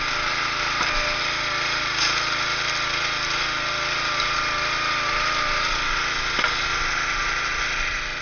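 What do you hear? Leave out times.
Small gas engine of a Yard Machines hydraulic log splitter running steadily, with a few sharp cracks as oak splits on the beam.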